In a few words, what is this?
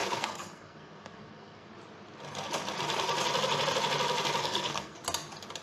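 sewing machine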